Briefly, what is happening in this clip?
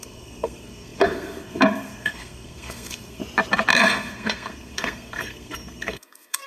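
Sharp metallic clinks and knocks as the bolts for a tractor's cast-iron brake cover are handled and started into the rear axle housing.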